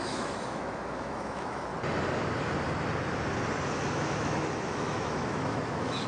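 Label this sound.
semi truck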